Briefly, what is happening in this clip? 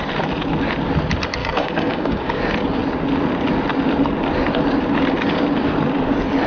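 Bicycle tyres rolling over rough, cracked asphalt, with wind rushing over the microphone and a low hum that swells and fades.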